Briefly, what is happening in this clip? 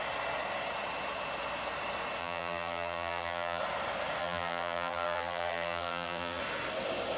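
Handheld hair dryer running steadily, a continuous rushing hiss of blown air.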